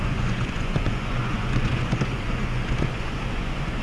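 N-gauge model train running along the track, heard from a camera riding on it: a steady low rumble from the motor and wheels, with faint clicks.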